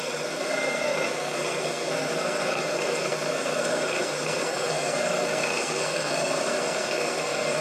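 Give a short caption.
Drill press running, its bit cutting into the side of a metal end mill holder to drill the hole for a set screw.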